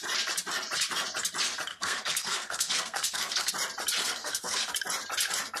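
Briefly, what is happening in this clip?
Old Ruston Hornsby stationary diesel engine running steadily, with a fast, even clatter of knocks from its valve gear and fuel pump.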